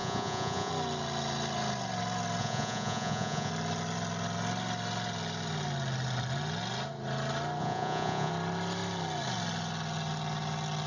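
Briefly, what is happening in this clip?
Lifted Dodge Ram mud truck's engine, exhausting through hood stacks, revving up and down over and over under load as it churns through a deep mud pit.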